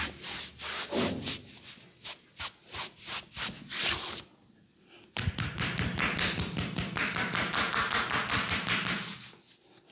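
Hands massaging a man's back and shoulders through a t-shirt: brisk rhythmic rubbing strokes of hands on cloth. After a short pause about four and a half seconds in, a rapid, louder run of even slaps as the hands strike the back in quick chopping strokes for about four seconds, then softer rubbing.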